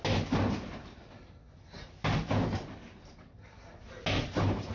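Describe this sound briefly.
Punches landing on a freestanding BOB striking dummy (body-opponent bag).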